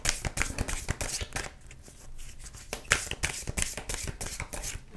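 A deck of oracle cards shuffled by hand: a rapid patter of card flicks, easing off briefly about two seconds in.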